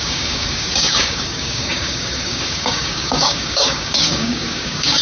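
Metal spatula scraping and knocking against a metal wok as shredded jackfruit and tomatoes are stirred, in irregular strokes. The strokes come more often and sharper in the second half.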